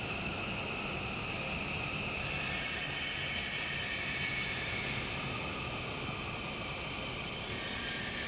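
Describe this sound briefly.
W7 series Shinkansen train pulling slowly into the platform.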